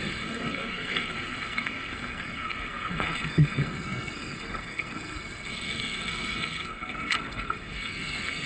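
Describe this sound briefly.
Muffled underwater sound picked up by a dive camera in its housing: a steady faint hiss, with a few dull knocks and sharp clicks scattered through it.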